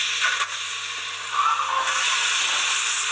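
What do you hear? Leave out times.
Recorded steam-locomotive sounds for an LSWR M7 tank engine played by a Zimo MX648 DCC sound decoder through a sugar cube speaker in a Hornby model.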